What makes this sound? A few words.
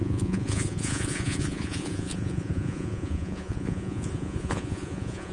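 engine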